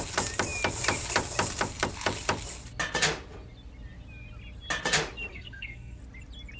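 Rapid hammer-like tapping on a small model panel, about five strokes a second. About three seconds in it gives way to single heavier knocks about two seconds apart, each with a short ring.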